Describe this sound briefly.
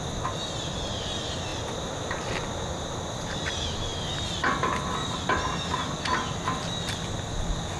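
Steady chirping of insects, with a few sharp metallic clicks and taps from the puller being worked on the fan blade hub.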